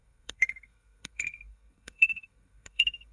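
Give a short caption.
Keypad tones of a Samsung Anycall SPH-S3900 mobile phone in its 'Crystal' button-sound theme.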